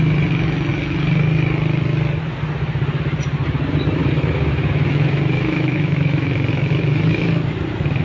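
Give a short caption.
Motorcycle engine running steadily at low speed through stopped traffic, with a constant low hum and the general noise of vehicles around it.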